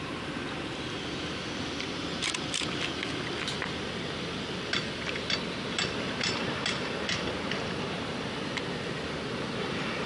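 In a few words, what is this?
clicks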